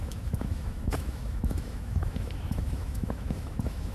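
Footsteps of a person walking on a tarmac footpath, about two steps a second, over a steady low rumble.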